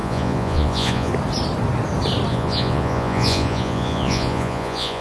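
Small birds chirping in the background: scattered short high chirps and one longer whistle that rises and falls about three seconds in, over a steady low background hum. A brief sharp click near the end.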